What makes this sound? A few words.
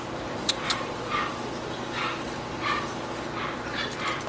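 puppy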